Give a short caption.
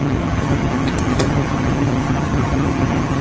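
Steady machinery drone of a basement pipe and boiler room.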